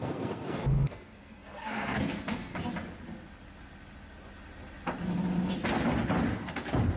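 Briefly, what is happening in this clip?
Strong wind buffeting the microphone as a steady, even rushing.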